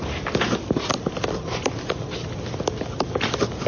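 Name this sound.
footsteps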